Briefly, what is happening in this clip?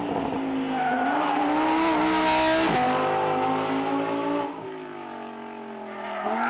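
Lamborghini Huracán Sterrato's V10 engine revving hard under acceleration, its pitch climbing and dropping back again and again through a series of gear changes.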